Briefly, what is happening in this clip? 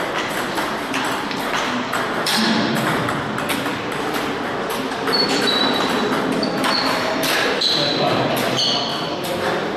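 Table tennis ball clicking sharply off rubber paddles and the table in short rallies, the clicks coming in scattered clusters with pauses between points.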